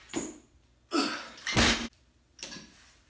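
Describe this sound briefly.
A heavily loaded barbell with black plates being cleaned and jerked: clanks and thuds of the bar and plates, with hard breaths between lifts.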